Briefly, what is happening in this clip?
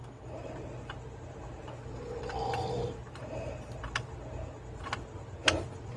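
Small plastic clicks and knocks from a Super Sentai Kyuranger Kyutama toy capsule being turned and handled.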